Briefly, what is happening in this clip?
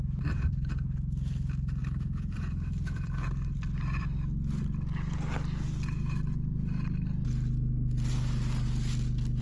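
Rock scraping and crunching over a steady tractor engine running nearby.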